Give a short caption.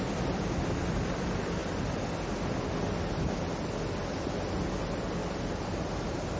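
Flash-flood water rushing and churning in a fast brown torrent under a road bridge, a steady dense noise with a faint low hum underneath.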